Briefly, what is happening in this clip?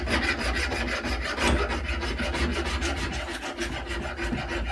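Hand file rasping back and forth across the wooden handle scales of a knife held in a vise.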